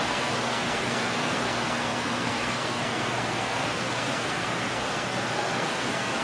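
Steady rush of air from a cleanroom's positive-pressure ventilation blowing through HEPA filters, with a low hum underneath.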